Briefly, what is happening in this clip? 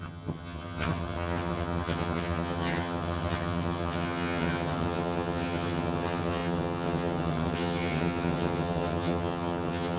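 Storm wind blowing steadily, sound-designed as an Arctic gale.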